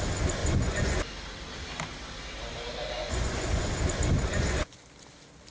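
Outdoor background noise with a deep, heavy rumble that changes abruptly several times, dropping to a much quieter hum for the last second.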